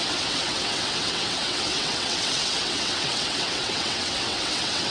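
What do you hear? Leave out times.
Small waterfall pouring over a stone ledge and splashing down a bed of rocks: a steady rush of water.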